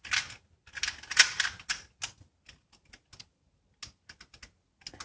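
A 2x2 puzzle cube being turned by hand: quick plastic clicks of its layers turning, a dense run over the first two seconds or so, then sparser, fainter ticks.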